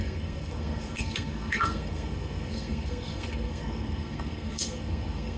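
A handful of short, sharp clicks over a steady low room hum: several between about one and two seconds in, and one more near five seconds.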